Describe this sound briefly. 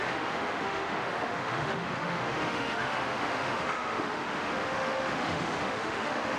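Demolition excavators at work: a steady din of heavy diesel engines running, with the crunching and clattering of concrete being broken and debris falling.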